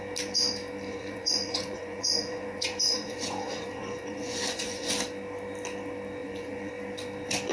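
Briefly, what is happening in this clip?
Close-up eating sounds: chewing and wet mouth smacks with many short clicks, as rice and fried salted fish are eaten by hand from a steel plate, over a steady faint hum.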